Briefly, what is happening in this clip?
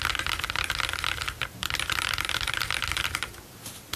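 Mechanical keyboard fitted with Akko Jelly White linear switches (35 g) being typed on.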